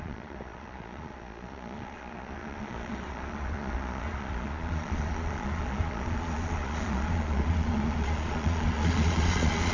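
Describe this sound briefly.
A string of Union Pacific diesel locomotives running together as they pass at close range, a deep engine rumble with rail and wheel noise.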